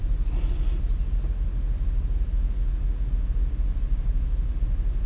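A steady low rumble, with no distinct events over it.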